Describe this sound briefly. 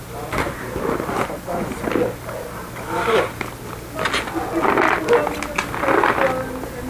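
Plastic packaging rustling and crinkling as foam and foil wrap are pulled off a plastic candy jar and the jar is handled, with irregular knocks and clicks.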